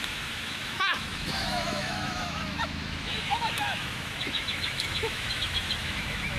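Outdoor background: a steady low rumble and hiss, with faint distant voices and a few short high chirps in the middle.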